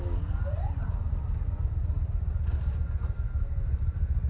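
Sport motorcycle engine revving, with a couple of short rises in pitch in the first second, under a heavy low rumble.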